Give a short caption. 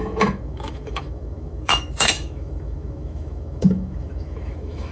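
A stainless steel canning funnel clinking against the rims of glass canning jars as it is moved from jar to jar. There are about six sharp clinks and knocks.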